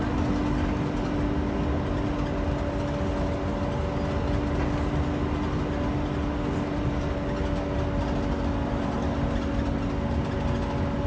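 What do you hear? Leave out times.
Volvo B7TL double-decker bus's 7.3-litre six-cylinder diesel engine and drivetrain heard from the upper deck, running at a steady speed under way.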